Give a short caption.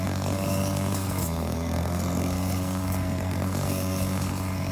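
Engine-driven brush cutter running while mowing grass.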